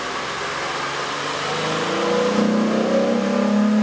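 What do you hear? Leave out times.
Jeep Wrangler 3.8L V6 with a K&N performance air intake running on a chassis dyno.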